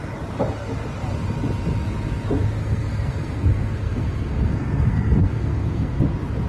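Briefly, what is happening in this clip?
Steady low rumble of an idling truck engine, with a few scattered knocks and thumps.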